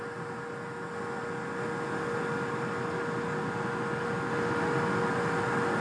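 A steady mechanical hum with one constant tone and a noisy wash, growing gradually louder.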